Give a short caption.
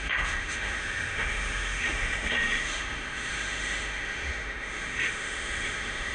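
Hydraulic system of a rear-mount grapple truck running while the boom and grapple are worked from the joysticks: a steady whine and hiss.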